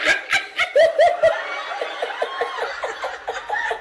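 Laughter: a run of quick, loud laughs in the first second and a half, trailing off into softer laughing that carries on to the end.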